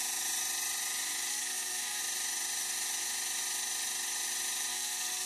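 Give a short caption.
Hydraulic power pack of a steel plate flipping machine, an electric motor driving the pump, running with a steady whine while the hydraulic arms lift the turnover frames.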